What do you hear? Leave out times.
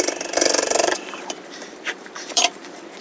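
A 5/8-inch bowl gouge roughing a large, out-of-balance green black walnut blank on a slow-turning wood lathe: an interrupted cut as the gouge knocks off the corners of the blank.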